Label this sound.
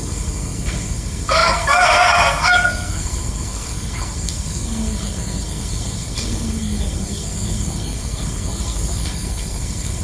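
rooster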